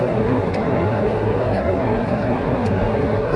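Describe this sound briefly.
Combine harvester running steadily while harvesting corn, heard from inside the cab: a constant drone of engine and threshing machinery with a steady hum.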